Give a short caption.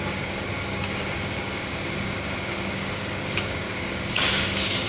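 A steady hum of workshop machinery.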